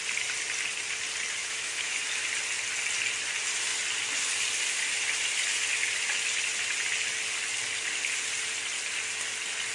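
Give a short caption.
Slices of marinated fish sizzling steadily as they shallow-fry in hot oil in a pan.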